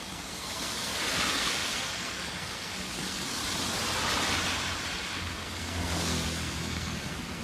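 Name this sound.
road traffic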